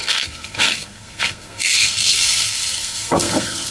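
Pepper being dispensed: a few short gritty crackling strokes about half a second apart, then a longer scraping sound and a single sharp knock a little before the end.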